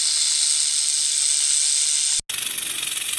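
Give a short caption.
Snake hissing: a steady breathy hiss in three stretches split by brief silent gaps, the first the loudest.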